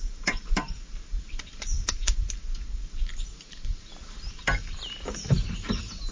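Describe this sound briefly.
Birds chirping in short high calls over scattered light clicks and knocks.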